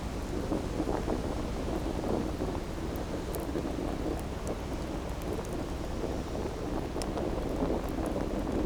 Warm and windy day, sitting by a campfire. Zoom H5, default X/Y module.